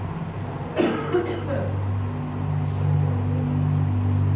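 A steady low mechanical hum runs under the room sound. About a second in there are two sharp knocks and a brief murmur of voices.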